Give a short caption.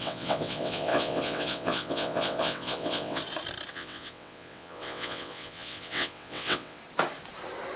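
Wooden stir stick scraping through thick two-part silicone rubber in rapid strokes.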